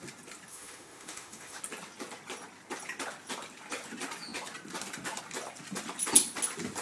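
Several dogs tussling in play: scattered light clicks and scuffling, with one sharper click about six and a half seconds in.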